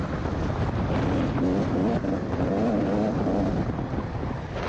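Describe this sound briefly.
Two-stroke dirt bike engine heard from the rider's seat, revving up in rising sweeps and dropping back again several times as the bike is ridden hard along a dirt track.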